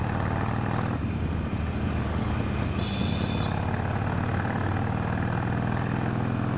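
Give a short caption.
Harley-Davidson Iron 883's air-cooled 883 cc V-twin engine running while riding, its note rising and falling with the throttle, over a steady rush of wind and road noise.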